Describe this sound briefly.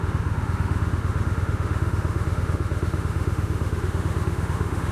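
2013 Victory Cross Country Tour's 106-cubic-inch V-twin engine running.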